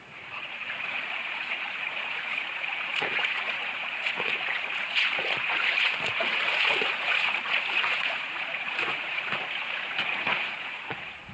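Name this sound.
stream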